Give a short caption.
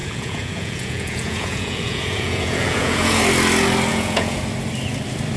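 Motorcycle and road traffic engines running on the street.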